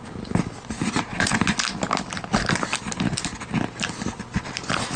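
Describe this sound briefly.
Fingers and fingernails picking, scratching and peeling at a clear plastic seal sticker on a cardboard box, making irregular small clicks, scrapes and crinkles as the sticker is worked loose.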